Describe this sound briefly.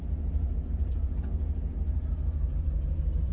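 Austin 8 cwt pickup's four-cylinder engine idling steadily, heard from inside the cab.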